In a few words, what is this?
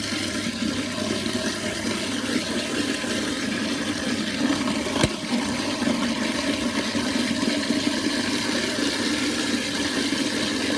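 garbage disposal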